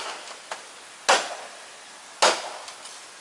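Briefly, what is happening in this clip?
A blade chopping through a green bamboo pole lying on the ground: about a dozen hard, sharp chops at uneven intervals.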